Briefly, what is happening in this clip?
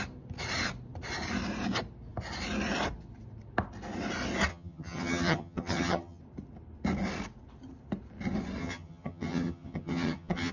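Steel card scraper drawn in repeated strokes across a wooden fiddle plate, shaving off wood.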